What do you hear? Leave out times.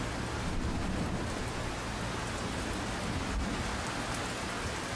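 Heavy typhoon rain pouring steadily.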